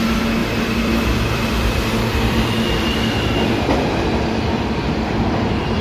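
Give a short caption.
R160B subway train with Alstom propulsion pulling out of the station and accelerating, with traction motor whine over wheel and rail rumble.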